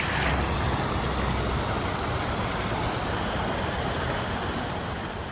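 Water cascading down a stacked-stone fountain into its pool, a steady rush of splashing water that fades down near the end.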